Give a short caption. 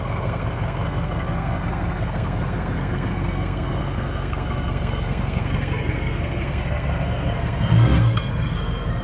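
Ford 6.0 Powerstroke turbodiesel V8 with a 10-blade KC turbo, idling with an even low rumble.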